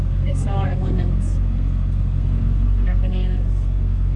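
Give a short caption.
Pickup truck's engine and drivetrain running steadily at low speed, a constant low rumble heard inside the cab. Brief, faint bits of voice come and go over it.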